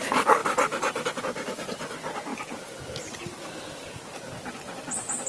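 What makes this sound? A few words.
dog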